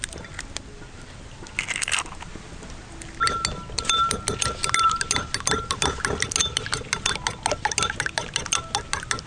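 Metal spoon beating eggs in a small glass bowl: rapid clinking of spoon against glass with a faint ring, starting about three seconds in. A few light taps and clicks come before it.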